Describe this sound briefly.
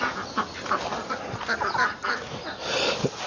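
A flock of month-old ducklings cheeping and quacking in many short, overlapping calls.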